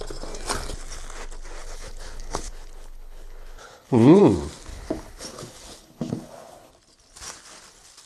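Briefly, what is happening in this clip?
A taped cardboard box being opened by hand.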